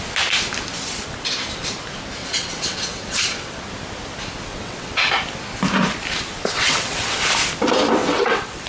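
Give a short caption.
Plastic knocks and clatter as a Tamiya Stadium Raider body shell is handled and fitted onto a TL-01 radio-controlled truck chassis.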